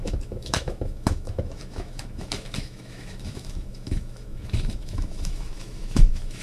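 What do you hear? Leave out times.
Plastic shrink-wrap being torn and crinkled off a sealed box of trading cards, a run of irregular crackles with a few louder rips and taps.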